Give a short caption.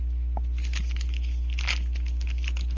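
A football trading-card pack wrapper being torn open and crinkled by hand in a few short crackly bursts, over a steady low electrical hum.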